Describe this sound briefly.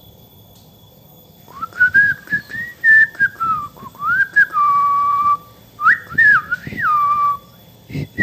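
A person whistling a slow tune, the notes sliding up and down between held tones.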